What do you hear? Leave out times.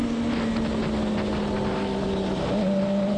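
Sportbike engine heard from the rider's seat over wind rush.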